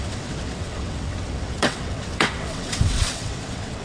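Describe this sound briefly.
Machete chopping bamboo.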